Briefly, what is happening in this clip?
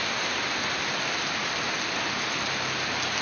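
Heavy rain pouring steadily, a dense even hiss of falling water.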